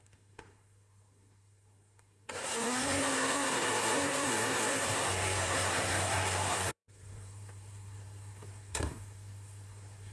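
Countertop electric blender switching on about two and a half seconds in, its motor rising in pitch and then running steadily as it purées chunks of fruit. It cuts off abruptly after about four and a half seconds. A single sharp knock follows a couple of seconds later over a low steady hum.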